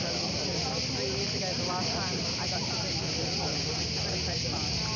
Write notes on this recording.
At the entrance area of the Venice Biennale 2022 - the sound of cicades and the voices of international visitors waitingin line at the tills to receive their tickets. international soundscapes and art enviroments